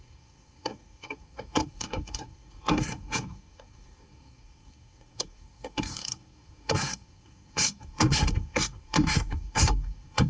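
Ratchet wrench tightening the screws of a door pocket: short, sharp, irregular clicks in small groups, busier in the second half.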